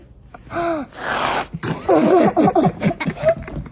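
Aerosol can of whipped cream spraying with a short hiss for about half a second, followed by children's excited squeals and laughter.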